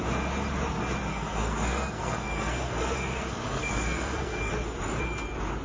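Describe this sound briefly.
Heavy diesel engines of road-building machinery (motor grader and road roller) running under load.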